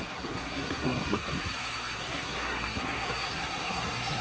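Steady low rumble of an idling diesel semi-truck engine, with a faint steady whine over it.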